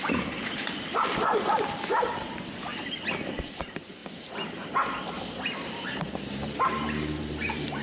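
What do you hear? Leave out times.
Crickets and other night insects chirring steadily in a high, thin band.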